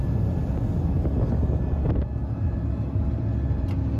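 Jet boat running fast up a river: a steady engine drone under rushing water and wind buffeting the microphone.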